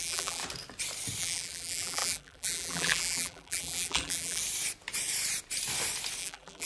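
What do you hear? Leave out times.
A steady hissing, rushing noise, broken by many brief dropouts.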